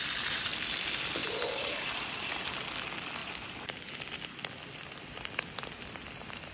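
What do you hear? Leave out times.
Beaten eggs sizzling in an oiled wok.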